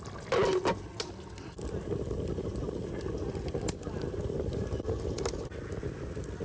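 Wood-fired rocket stove burning hard: a steady rushing noise of the fire's draft with scattered crackles from the burning log. A brief loud scrape about half a second in.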